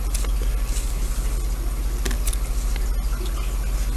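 Scissors snipping through a cotton wick once, just at the start, followed by a few faint handling clicks over a steady low hum.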